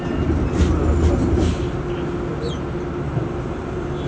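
Inside a battery-electric bus on the move: a steady low rumble from the ride, with a steady hum underneath and a heavier rumble about a second in.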